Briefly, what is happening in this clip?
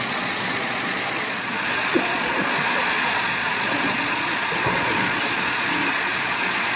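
Steam hissing steadily from standing industrial steam tank locomotives, a loud, high hiss.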